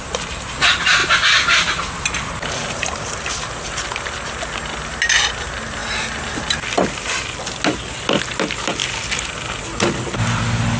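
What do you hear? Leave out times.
Food-preparation handling sounds: rustling and wet splashing.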